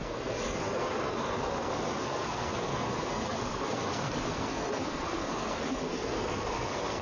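Sea surf breaking against the rocks and water washing back down over them: a steady rushing noise.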